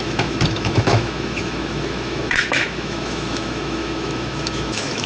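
Glass slow-cooker lid lifted off the crock, then a plastic spatula knocking and scraping against the stoneware pot while stirring ground beef. A few sharp clicks, the loudest about a second in and two close together near the middle, over a faint steady hum.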